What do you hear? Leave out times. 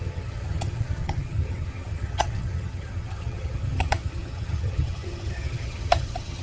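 A lock pick and tension wrench working the pins of a custom challenge lock.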